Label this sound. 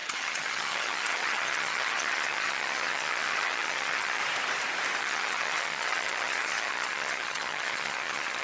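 audience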